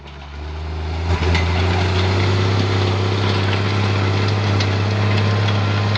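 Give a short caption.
John Deere tractor's diesel engine running steadily under load while it pulls a disc ridger through dry soil, with a broad rushing noise over the engine hum.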